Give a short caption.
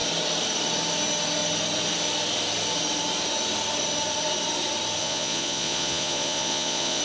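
Toy RC helicopter's small electric motors and rotor blades whining steadily with a high, even pitch as it hovers.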